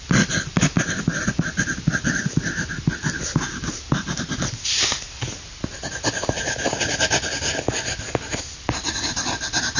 Sound effects > Objects / House appliances
Writing on paper with pencil 02
signature, write, paper, draw, writing, pencil, sign, pen, drawing, sheet, scribble